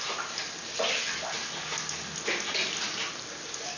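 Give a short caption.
Battered cauliflower florets (gobi 65) deep-frying in hot oil in a kadai: a steady sizzle with frequent sharp crackles and pops.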